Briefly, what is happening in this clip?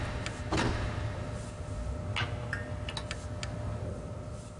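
Thumps and small knocks as a pianist reaches a grand piano and settles on the bench.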